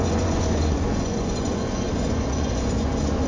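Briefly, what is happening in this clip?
On-board sound of a Volvo B7TL double-decker bus under way. Its six-cylinder diesel drones low, the Voith automatic gearbox whines and the cooling fan hisses like a hoover.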